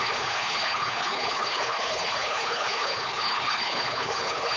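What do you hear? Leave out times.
Eureka Flash corded stick vacuum running with its motorized brush-roll floor nozzle on a carpet floor mat, picking up sand and grit.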